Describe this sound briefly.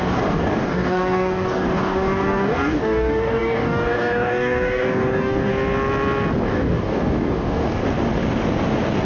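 Motorcycle engine pulling up through the revs over steady road and wind noise.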